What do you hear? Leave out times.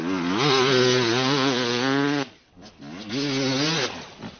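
Dirt bike engine revving hard as it is ridden over rough ground, its pitch rising and falling quickly under the throttle. It drops away briefly a few times before picking up again.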